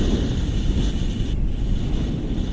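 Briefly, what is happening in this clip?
Wind buffeting the microphone of a camera held out from a paraglider in flight.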